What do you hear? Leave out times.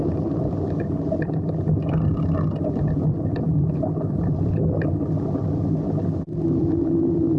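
Bicycle descending a gravel track, heard from a handlebar-mounted camera: a steady low rumble of wind on the microphone and tyres on loose gravel.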